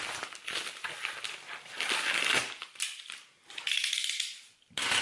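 Plastic mailing envelope crinkling and rustling as it is handled and cut open with a utility knife. After a brief pause there is a short run of rapid ticking about three and a half seconds in, then more rustling.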